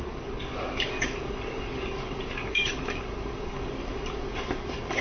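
A fork clinking and scraping lightly against a plate a few times as food is picked up, in short separate ticks.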